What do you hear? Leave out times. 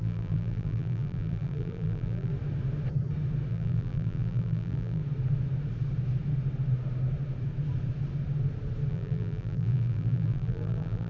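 Steady low rumble with most of its energy deep in the bass and no distinct events.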